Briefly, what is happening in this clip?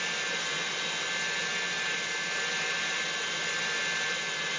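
KitchenAid Heavy Duty stand mixer with a wire whisk whipping egg whites: a few clicks and knocks.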